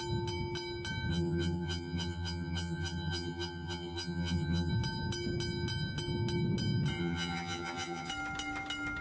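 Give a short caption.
Westinghouse teardrop level-crossing bell ringing with rapid, evenly spaced strokes.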